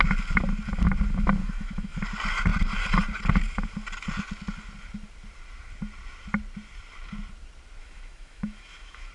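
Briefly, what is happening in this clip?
Skis running and chattering over snow on a fast descent, with wind rumbling on the skier-worn camera's microphone and many short knocks as the skis hit the snow surface.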